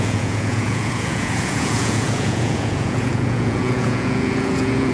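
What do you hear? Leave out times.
Vehicles running through deep floodwater on a road.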